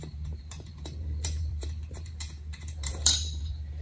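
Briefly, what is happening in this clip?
Ratchet socket wrench clicking in quick, uneven runs of light ticks as it is worked back and forth to loosen a wheel nut, over a steady low hum.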